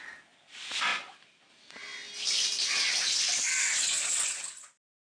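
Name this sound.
noise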